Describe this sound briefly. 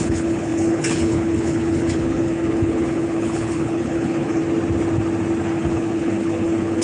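Steady machine hum in a small room, a constant mid-pitched tone over a noisy hiss.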